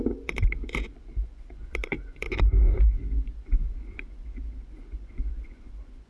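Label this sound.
handling noise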